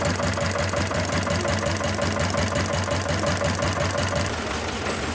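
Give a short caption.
Vintage stationary engines running steadily, each with a fast, even mechanical knocking beat and valve-gear clatter.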